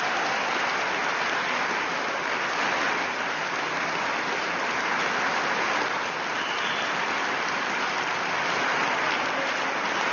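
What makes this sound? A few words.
applause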